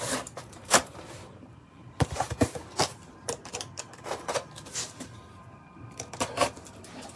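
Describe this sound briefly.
Cardboard speaker packaging being handled: scattered rustles, light knocks and scrapes.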